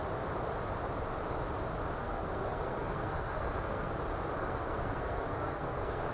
recorded close to midnight from a terrace overlooking the setesdal valley - heard are wind, a waterfall (about 1km away, but fully visible) and very occasionally a passing bird.
Norway, 18 July 2012